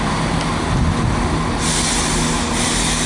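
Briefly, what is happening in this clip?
A CrossCountry Class 170 Turbostar diesel multiple unit running along the platform past the listener.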